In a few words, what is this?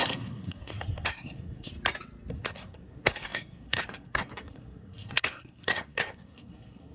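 farrier tools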